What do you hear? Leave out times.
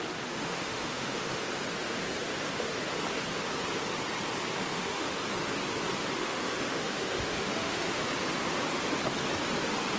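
Creek water rushing over rocks in small rapids, a steady rush that grows gradually louder as the creek gets closer.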